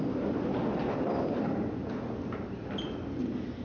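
A roomful of people standing up from metal-legged chairs: chairs scraping and knocking on the floor, clothes rustling and feet shuffling, with a couple of short squeaks.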